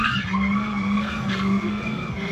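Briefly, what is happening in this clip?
A car doing donuts: tyres squealing continuously over an engine held at high, steady revs.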